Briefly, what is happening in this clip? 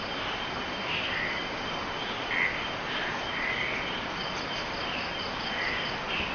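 Night chorus of crickets and other insects: a steady high-pitched trill.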